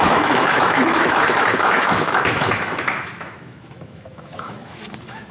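Audience applauding, dying away about three seconds in.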